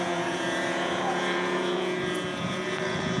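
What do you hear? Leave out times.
Radio-controlled Gee Bee model airplane's engine and propeller droning in flight.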